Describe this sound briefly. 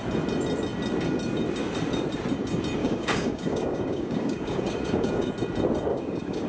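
Freight train's covered hoppers and tank cars rolling steadily past, their steel wheels rumbling and rattling on the rails.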